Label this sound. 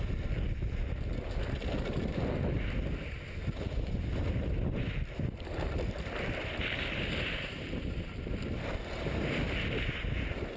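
wind noise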